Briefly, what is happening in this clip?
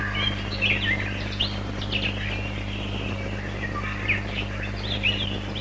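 Birds chirping and singing, many short quick notes overlapping, over a steady low hum.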